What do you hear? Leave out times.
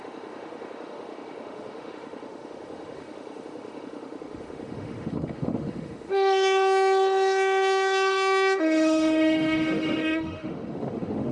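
Heritage diesel locomotive approaching with a rising engine note.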